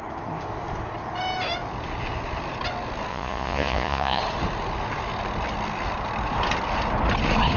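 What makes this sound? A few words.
wind noise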